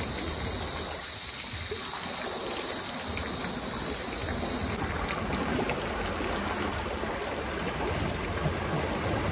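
Steady rushing of flowing water, with a loud high hiss over it that cuts off abruptly about four and a half seconds in, leaving a thin steady high tone.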